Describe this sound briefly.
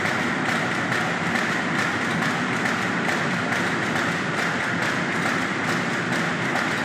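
BAGMAC automatic paper bag making machine running at production speed: a steady, fast, even mechanical clatter from its forming and cutting mechanism.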